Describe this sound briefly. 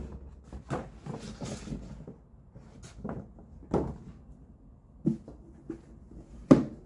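Stiff paper shopping bag rustling and crinkling while a cardboard box is slid out of it, with sharp knocks and taps of box and bag against each other and the tabletop.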